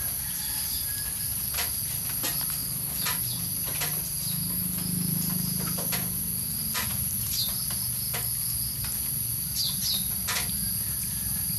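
Outdoor background: a steady high-pitched insect drone, with a few short bird chirps in the second half and scattered faint clicks and handling rustle as a puppy shifts in a lap.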